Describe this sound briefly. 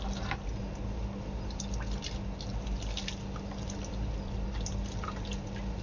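Water poured from a plastic dipper over long, shampooed hair, splashing and dripping as the soap is rinsed out, with scattered small splashes, over a steady low hum.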